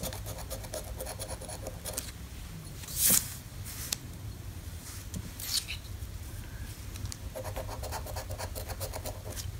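A large metal coin scraping the coating off a scratch-off lottery ticket: quiet, rapid scratching in spells, strongest near the start and again near the end, with a brief louder noise about three seconds in.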